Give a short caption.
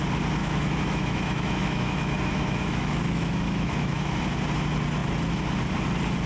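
Landhero LDH-HT16B mini excavator's engine running steadily while its boom, arm and bucket are worked.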